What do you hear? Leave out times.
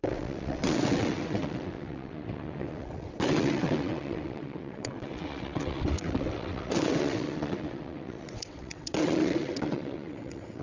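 Fireworks going off.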